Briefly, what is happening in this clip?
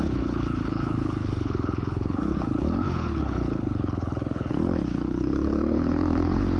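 Dirt bike engine running hard on the bike's own camera, its pitch rising and falling with the throttle.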